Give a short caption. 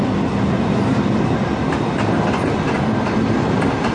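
Odakyu electric commuter train pulling away from a station and accelerating, heard from inside the leading car.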